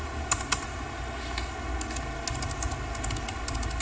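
Typing on a computer keyboard: irregular keystroke clicks at an uneven pace, over a low steady background hum.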